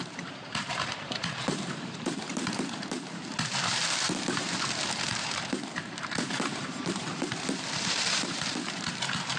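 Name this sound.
fireworks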